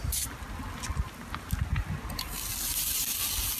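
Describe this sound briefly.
Marinated pork laid on a hot wire grill screen over charcoal with tongs: a few light clicks.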